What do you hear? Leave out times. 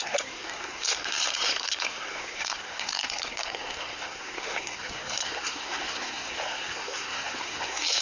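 A shallow stream trickling steadily over rocks, broken several times by brief bursts of rattling and clicking from handling a mussel shell full of loose pearls.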